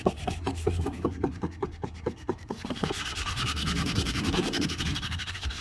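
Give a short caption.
Sandpaper on a hand-held sanding disc scraping over a hardwood axe handle in quick, repeated strokes.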